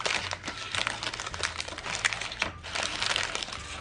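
Plastic candy wrappers and cellophane bags crinkling as they are handled, a continuous run of irregular crackles and rustles.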